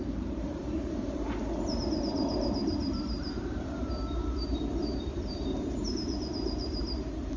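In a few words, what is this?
sand bees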